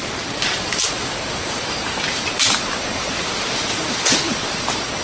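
A man climbing a slender tree through foliage: about five sharp, short swishes of branches and leaves, over a steady hiss.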